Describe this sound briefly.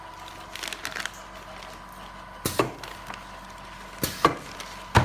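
Semi-automatic coffee valve applicator machine running with a steady hum.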